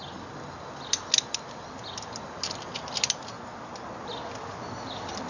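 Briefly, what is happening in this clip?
Hand ratchet with a 10 mm socket clicking in about four short bursts of quick clicks, backing out the bolts of an engine's rear cover plate.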